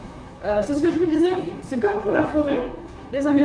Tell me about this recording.
Visite des Muséales de Tourouvre avec des enfants